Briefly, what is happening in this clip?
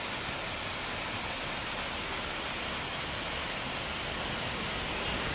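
Waterfall: several thin cascades pouring down a rock face and splashing onto rocks and into a pool, a steady rushing of falling water.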